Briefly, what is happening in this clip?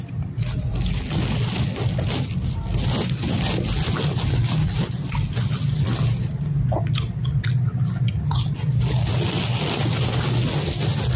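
A person biting and chewing molen, crisp fried pastries, with faint crunching that comes and goes in stretches over a steady low hum.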